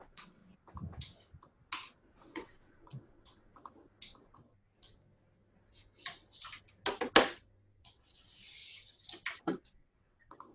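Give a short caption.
Computer mouse and keyboard clicking at an irregular pace, single clicks and quick little runs, during 3D modeling work in Blender.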